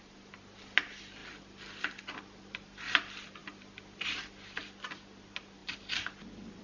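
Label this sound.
tap water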